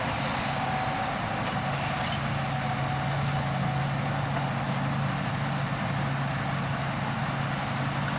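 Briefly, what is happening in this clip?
Diesel engine of a John Deere 8R-series tractor running steadily under load while pulling a multi-furrow reversible plough through the soil.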